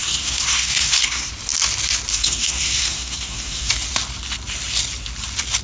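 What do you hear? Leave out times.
Dry, unsoaked green floral foam crushed and crumbled between the fingers, giving a dense, uneven run of sharp crunches and crackles, some much louder than others.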